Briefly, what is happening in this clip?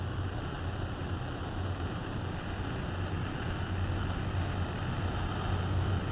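A steady, dense rumbling drone with a strong low hum and a hiss over it, slowly growing louder. It comes from a camcorder field recording that has been lightly processed on a computer.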